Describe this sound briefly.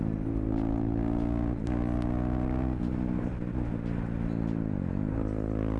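KTM Duke 390's single-cylinder engine running with its exhaust removed, under way: the note climbs under throttle and drops and climbs again a few times as the rider shifts and rolls off. The rider calls the open-pipe sound "खतरनाक" (fierce).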